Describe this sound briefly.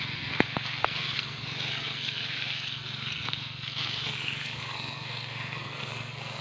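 Water jet from a hose spraying onto leaf litter and undergrowth, an even hiss, over a steady low motor hum.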